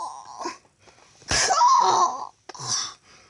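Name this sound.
child voice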